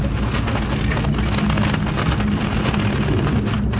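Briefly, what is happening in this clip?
Water lapping and splashing against the rocks of a breakwater, a steady wash of noise with small crackles, over a steady low hum.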